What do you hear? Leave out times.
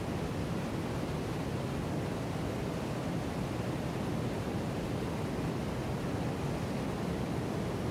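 Tall mountain waterfall plunging onto rocks: a loud, steady rush of falling water.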